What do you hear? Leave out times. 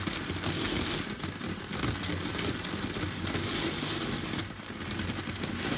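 Vitamix S50 blender motor starting up and crushing ice cubes, a loud steady whir with sharp clicks of ice.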